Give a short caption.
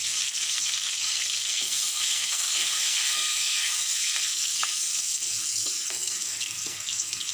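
Bay leaves sizzling in hot oil in a wok.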